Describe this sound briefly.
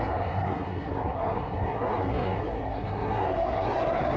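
JR East E233 series 5000-subseries electric commuter train running, heard inside a passenger car: steady rolling noise of the wheels on the rails with low rumble from the car body.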